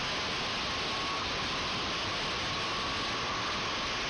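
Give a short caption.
Two-stroke 125 cc racing kart engine running at speed, heard from a helmet camera and largely buried under loud wind rush on the microphone, its note wavering slightly.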